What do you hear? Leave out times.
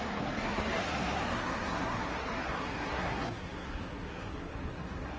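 Busy city road traffic: cars passing with a steady broad rush of road noise.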